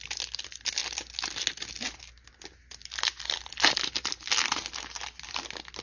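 Foil wrapper of a Topps Stadium Club baseball card pack crinkling and tearing as it is pulled open by hand, in irregular crackles with a short lull about two seconds in.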